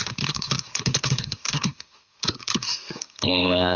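Typing on a computer keyboard: a quick run of keystrokes, a short pause about two seconds in, then a few more keys. Near the end a drawn-out spoken "uh".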